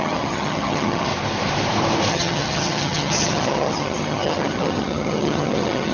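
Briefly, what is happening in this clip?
Class 319 electric multiple unit heard from inside the passenger saloon while running at speed: a steady rumble of wheels on rail with scattered rail-joint clicks.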